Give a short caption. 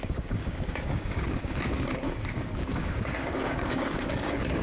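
Wind buffeting the microphone as a BMX bike rolls fast along a bumpy dirt track, with many small knocks and rattles from the bike and its tyres over the ruts.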